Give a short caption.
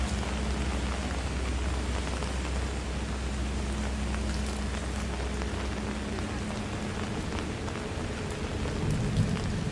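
Rain falling steadily, a dense even hiss, over a constant low hum.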